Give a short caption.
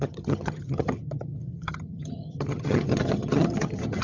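Plastic toy kitchen dishes being handled.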